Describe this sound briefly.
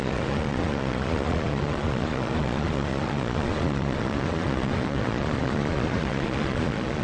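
Steady rush of surf breaking on the beach, with wind buffeting the microphone.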